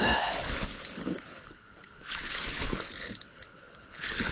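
Spinning reel clicking and whirring in three spurts of about a second each, as line is worked against a large lake trout hooked through the ice.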